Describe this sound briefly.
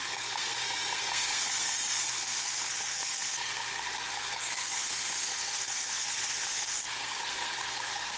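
2x72 belt grinder running at low speed, 25% on its variable-speed drive, with a steady motor hum and whine.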